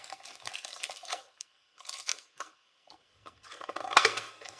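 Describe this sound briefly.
Trading card pack wrappers being torn open and crumpled, in several bursts of crinkling and tearing with short pauses between.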